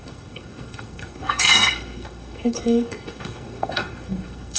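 Forks clinking and scraping on ceramic plates while pancakes and French toast are eaten, with one louder scrape about one and a half seconds in and a sharp click near the end. A brief murmur of a voice comes around three seconds in.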